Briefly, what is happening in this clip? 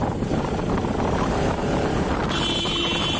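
Bajaj Pulsar RS200 motorcycle riding along with its single-cylinder engine running under a steady rush of riding noise. The horn is sounded in short toots several times.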